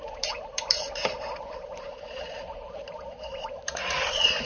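Aquarium water gurgling steadily. A few light clicks of the glass lid being shifted come in the first second or so, and a short splashy rustle about four seconds in as a probe thermometer goes into the tank.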